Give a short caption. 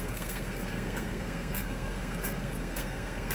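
Steady low rumble of a truck heard from inside the cab, with scattered light clicks.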